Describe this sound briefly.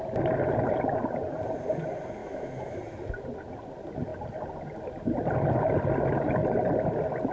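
Scuba diver breathing through a regulator, heard underwater.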